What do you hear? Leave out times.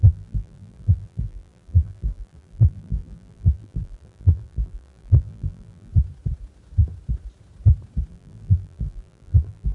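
A human heart beating at rest.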